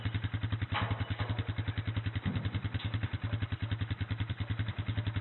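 ATV engine idling with a steady, even pulse, and a brief rattle about a second in.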